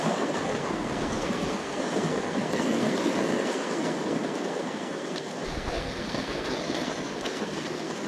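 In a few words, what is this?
waves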